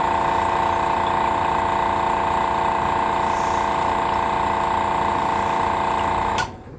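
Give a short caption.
Airbrush being back-flushed: the nozzle is blocked with a rag while the trigger is held, forcing air back up through the cleaning fluid in the paint cup in a steady buzzing hiss.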